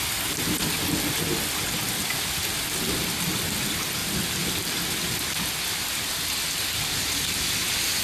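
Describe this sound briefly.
Steady rain falling on pavement.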